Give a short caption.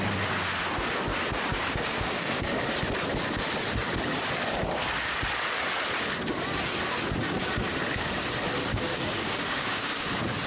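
Heavy wind rushing over an action camera's microphone during a fast descent of a groomed ski slope, mixed with the hiss of sliding over snow.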